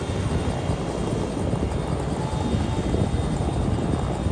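Small Robinson piston helicopter running on the ground with its rotor turning: a loud, steady drone.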